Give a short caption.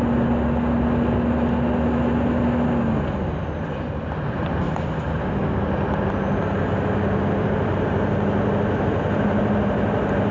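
Scania 164L 580's V8 diesel engine running steadily, heard from inside the cab.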